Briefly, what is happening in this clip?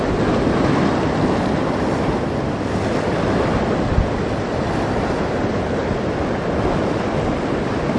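Steady rushing of water and wind from a sportfishing boat's wake and bow spray at speed, with no distinct engine note.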